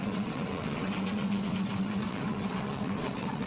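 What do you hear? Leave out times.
Heavy truck engine and road noise from inside the cab at highway speed, passing close alongside another truck.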